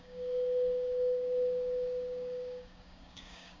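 A small 512 Hz tuning fork (the C an octave above middle C) ringing with a single steady pure tone, which dies away just under three seconds in.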